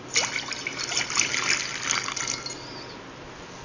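Water poured from a metal pitcher into a basin, splashing. It starts suddenly just after the beginning and runs about two and a half seconds before trailing off.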